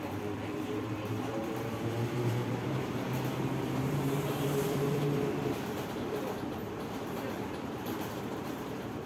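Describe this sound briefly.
Trolleybus traction motor whining as the vehicle pulls away, heard from inside the passenger cabin.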